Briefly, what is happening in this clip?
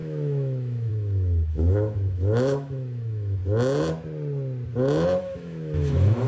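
2015 Mazda 3's four-cylinder engine being free-revved over and over in short blips through an aftermarket full exhaust with dual exits.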